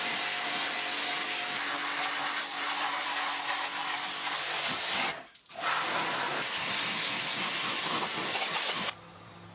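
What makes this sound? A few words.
cleaning machine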